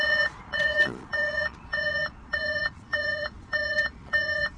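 Audi SQ5's cabin warning chime beeping, about eight short, even beeps at under two a second, stopping near the end.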